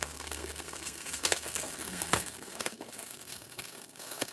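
Clear plastic bag crinkling and rustling as hands pull it open around a boxed package, with a few sharp crackles.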